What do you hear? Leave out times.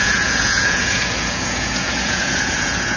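Work on an air-conditioning condenser during coil cleaning. A few sharp clicks and knocks come in the first part.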